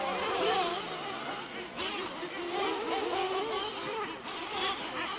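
Several RC racing truggies' small engines revving up and down at once, their overlapping pitches rising and falling constantly as the trucks race around the track.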